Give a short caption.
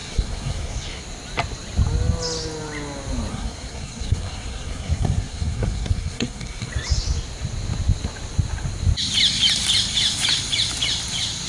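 Hands patting and pressing dough on a wooden board make irregular dull thuds.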